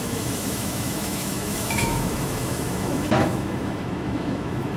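Restaurant-counter background hiss with a faint ringing clink of crockery about two seconds in, one sharp knock a little after three seconds that is the loudest sound, and two small ringing clinks near the end.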